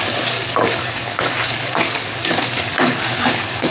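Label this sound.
stirring food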